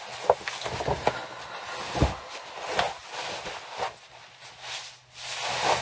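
A woman's uneven breaths and sniffles as she breathes in the scent of a jacket held to her face, with the rustle of the jacket's fabric.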